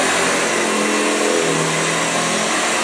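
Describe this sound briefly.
The single-speed 235 W motor of a c.1929 Hoover Model 575 upright vacuum cleaner is running, with the agitator growling on carpet.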